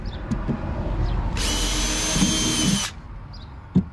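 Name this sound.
power drill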